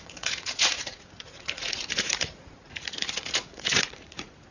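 Packaging crinkling and rustling in irregular bursts as it is handled by hand, with two short pauses.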